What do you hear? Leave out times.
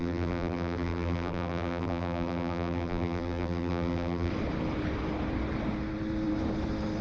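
Dirt bike engine running at steady high revs while riding, with wind rumble on the microphone.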